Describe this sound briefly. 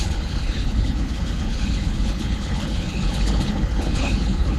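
Double-stack intermodal freight train rolling past at a grade crossing: a steady rumble with the regular clickety-clack of the cars' wheels over the rails, heard from inside a car.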